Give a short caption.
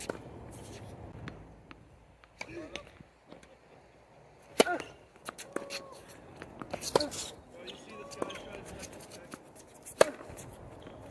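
A tennis rally on a hard court: rackets strike the ball in sharp pops.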